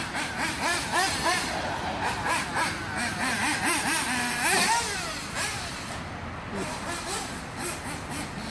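Mugen MBX6R 1/8-scale nitro RC buggy's small glow engine revving up and down again and again as it is driven, its high buzzing pitch rising and falling with the throttle.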